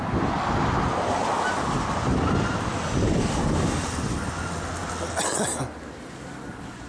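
Strong, gusty wind buffeting the microphone, swelling and falling unevenly, with a short, sharp rush of noise about five seconds in.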